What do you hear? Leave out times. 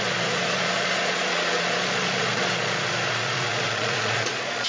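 Craftsman 12-inch radial arm saw running at speed with a steady whirring hum.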